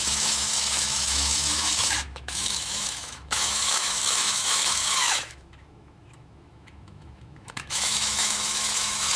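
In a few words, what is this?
electric screwdriver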